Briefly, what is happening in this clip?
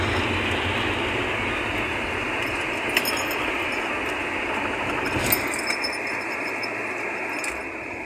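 Car driving over a wet road, heard from inside the cabin: a steady hiss of tyres on wet pavement over a low engine and road rumble.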